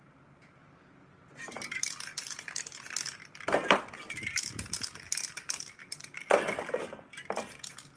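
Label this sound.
spray can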